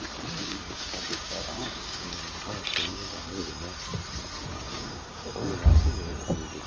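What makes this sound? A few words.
bush ambience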